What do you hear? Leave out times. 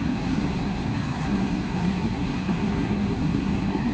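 JCB 3DX backhoe loader's diesel engine running steadily while the backhoe arm works, with a few sharp knocks scattered through.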